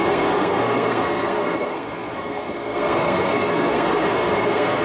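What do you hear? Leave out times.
Kirby Legend II upright vacuum running steadily with a high whine as it is pushed over carpet.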